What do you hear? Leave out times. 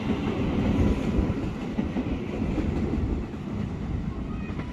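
KRL Commuter Line electric multiple-unit trains pulling out of the platform.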